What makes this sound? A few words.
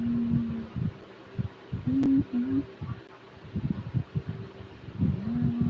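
humming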